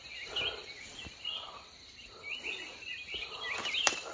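Small birds chirping and twittering in quick wavy calls, with soft rustling and one sharp click about four seconds in.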